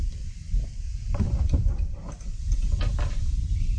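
Strong wind buffeting the microphone: a heavy, uneven low rumble with a hiss over it, broken by a few short knocks about one and a half seconds in and again about three seconds in.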